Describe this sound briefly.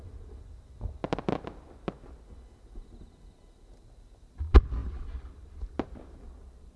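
Large Japanese aerial firework shells going off.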